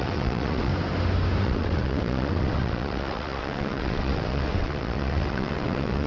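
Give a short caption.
Ocean surf washing steadily on the beach, with wind buffeting the microphone as a low rumble.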